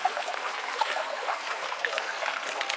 Casting a fishing line by a river
fishing, fish, river